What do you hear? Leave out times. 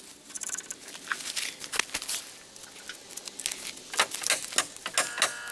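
Foam backer rod being worked by hand into a gap under a wooden sill plate.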